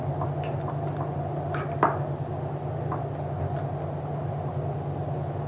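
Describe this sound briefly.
Steel spoon pressing soft upma into a stainless steel bowl, with scattered light clinks of the spoon against the metal.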